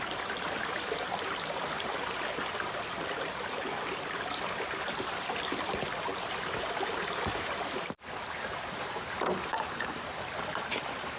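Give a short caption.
Shallow stream running over rocks, a steady rush of water, with water sloshing as rice is rinsed in a pot at the stream's edge.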